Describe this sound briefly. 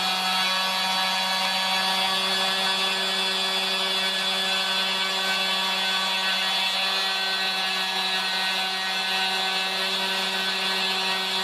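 Router spindle of a hobby CNC machine running with a steady whine while its small end mill cuts gear teeth out of a wooden board. The pitch dips slightly now and then as the cutter takes load.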